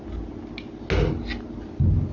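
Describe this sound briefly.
Plastic case of a TV remote control being pried apart with a small flat-blade screwdriver: sharp clicks and snaps at irregular intervals, a dozen or so, as the seam is worked open. A faint steady hum runs underneath.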